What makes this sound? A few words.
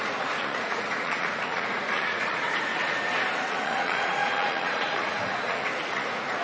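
applause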